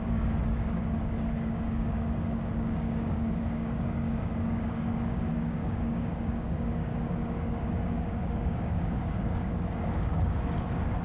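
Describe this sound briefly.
Scania K270UB single-deck bus heard from inside the saloon while under way: its rear-mounted five-cylinder diesel runs steadily over tyre and road noise. The engine note rises slowly.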